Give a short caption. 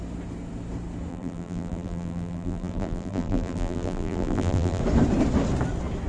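Former JR 203 series electric commuter train heard from inside a motor car while running: a steady low electrical and motor hum under the floor, with the rumble of the wheels.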